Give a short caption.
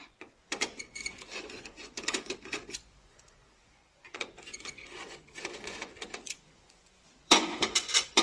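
Screwdriver and hands working on the sheet-metal scanner assembly of an Océ PlotWave 300: irregular clicks, scrapes and short bursts of clatter from screws and metal parts as the scanner's sensor bar is unfastened.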